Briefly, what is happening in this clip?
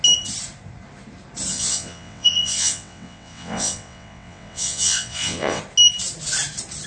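Hobby servo motors of an Arduino quadruped spider robot whirring in short bursts as it steps, its legs clicking and tapping on a tile floor.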